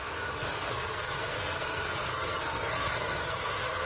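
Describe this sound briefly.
Twin rear-mounted turbofan engines of a Bombardier CRJ regional jet at taxi power, a steady multi-tone jet whine.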